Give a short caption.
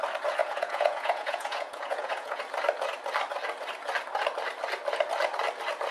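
Spoon beating an egg into thick chocolate mixture in a glass bowl.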